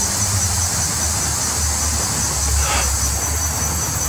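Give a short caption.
Steady high-pitched chirring of insects, with a low rumble underneath.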